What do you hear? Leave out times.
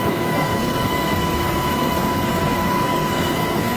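UH-60 Black Hawk helicopter running, its rotors and turbine engines making a steady noise with a constant high whine.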